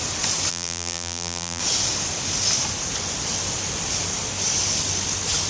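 Hobby servos of a 3D-printed hexapod robot whirring faintly as it tilts its body in place, the high-pitched whir swelling and fading several times over a steady hiss.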